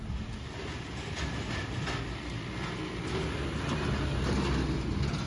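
A Mahindra 4x4 driving over a rough, rocky track: the engine runs with a loud low rumble while the body rattles and knocks unevenly over the bumps.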